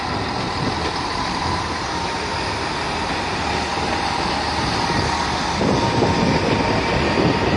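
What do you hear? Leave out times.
A GWR Turbo diesel multiple unit running past at close range: the diesel engines and wheels on the rails, with a faint steady whine.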